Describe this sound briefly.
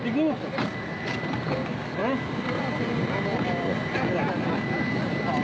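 Several people talking at once, their words indistinct, over a steady rushing noise with a thin, steady high-pitched tone.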